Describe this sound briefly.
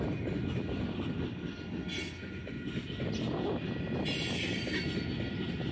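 Freight train gondola cars rolling past.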